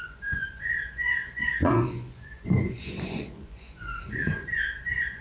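A series of short, high whistled chirps at shifting pitches, in two bursts, one early and one late. A sharp knock sounds about one and a half seconds in, with a softer one just after.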